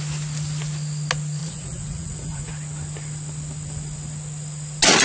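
A youth 20-gauge shotgun fires once near the end, a loud, sudden blast with a short ringing tail. Before it, a steady high insect buzz and a single sharp click about a second in.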